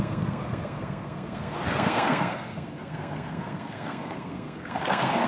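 Small Lake Michigan waves breaking and washing up the sand at the water's edge: two surges, about three seconds apart, the second starting with a sharp slap. A brief low rumble comes near the start.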